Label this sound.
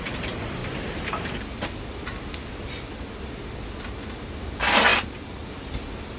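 gear handling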